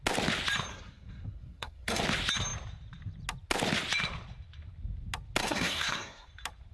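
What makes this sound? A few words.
pistol gunshots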